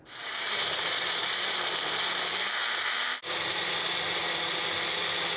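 Personal blender's motor running at full speed, chopping onions, garlic, ginger and green chili in a little water into a smooth paste. It starts a moment in, cuts out for an instant about three and a half seconds in, then runs on steadily.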